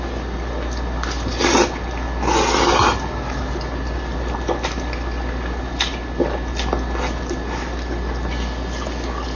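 Ramen noodles being eaten from a bowl: a short slurp about one and a half to two and a half seconds in, then quiet chewing with a few faint clicks.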